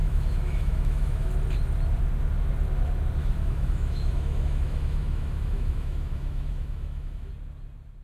Street cleaner sweeping autumn leaves. Moscow, 08 October 2021
Street cleaner sweeping automn leaves. Moscow, 08 October 2021